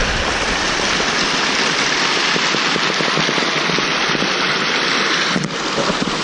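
Small snowmelt creek rushing and splashing over rocks in a steady wash of water noise, with a couple of brief bumps near the end.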